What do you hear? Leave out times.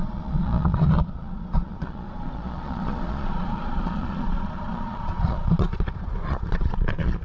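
Fishing boat's engine running with a steady low hum, with repeated sharp knocks and thumps on the deck through it.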